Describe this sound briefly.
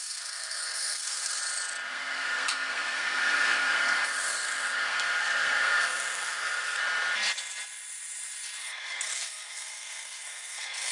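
Wood lathe running with a steady whine while a turning gouge cuts into the spinning wooden blank, throwing off shavings in a rasping hiss; the cut breaks off and resumes several times.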